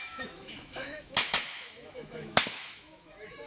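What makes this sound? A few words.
gunshot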